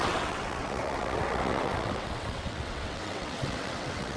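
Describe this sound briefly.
Wind buffeting the microphone, a rough rushing noise with a heavy low rumble.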